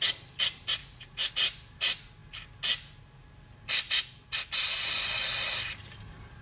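Aerosol brake cleaner being sprayed into a drum brake wheel cylinder to flush out its bore. It comes as a quick series of about a dozen short squirts, then one longer spray lasting a bit over a second.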